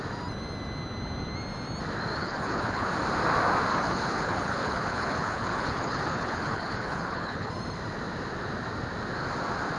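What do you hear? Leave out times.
Wind rushing over the onboard camera's microphone of a Bixler electric pusher plane in flight, with a faint high, steady whine from its brushless motor.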